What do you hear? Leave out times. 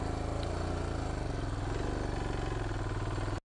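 Motorcycle engine running steadily under way in traffic.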